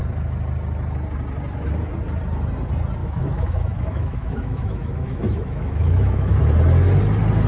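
Tractor engine running steadily, heard from inside the cab, with a low droning hum that grows louder about five and a half seconds in.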